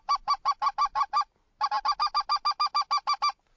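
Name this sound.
goose call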